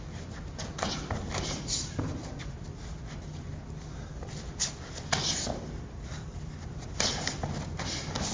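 Bare feet shuffling on gym mats and karate gi fabric swishing during full-contact sparring, with a scattering of short slaps and thuds from punches and kicks landing, the loudest a pair of hits a little past the middle.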